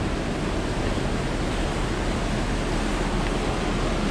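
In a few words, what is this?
wind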